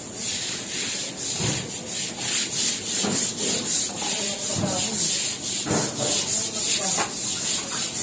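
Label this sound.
scrub broom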